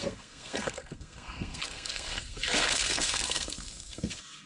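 Water splashing beside a kayak as a hooked blue cod thrashes at the surface and is scooped into a landing net. The splashing comes in short bursts and is heaviest about three seconds in, then stops just before the end.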